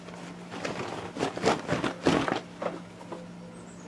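A cotton T-shirt being handled and opened out: a series of short rustles and flaps of fabric, the sharpest right at the start, over a faint steady low hum.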